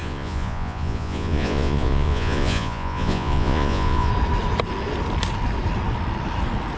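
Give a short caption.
Mountain bike rolling over a dirt trail, heard from a mounted action camera: a steady rumble of tyres and wind on the microphone, with scattered sharp clicks and rattles from the bike over bumps.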